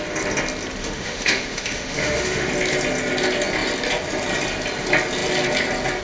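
Water pouring and splashing steadily as a whole leatherjacket fish is rinsed under a stream of water.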